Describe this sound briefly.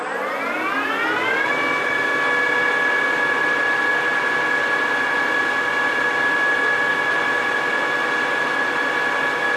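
Precision Matthews PM 1440TL metal lathe spindle spinning up with a collet chuck.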